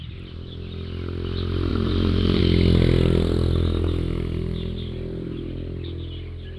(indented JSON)
{
  "title": "北竿大道, Beigan Township - Birdsong",
  "date": "2014-10-13 12:08:00",
  "description": "Birdsong, Traffic Sound",
  "latitude": "26.22",
  "longitude": "119.99",
  "altitude": "79",
  "timezone": "Asia/Taipei"
}